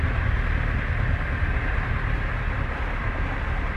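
Sailing yacht's inboard engine running steadily at low speed, a low drone with an even hiss over it.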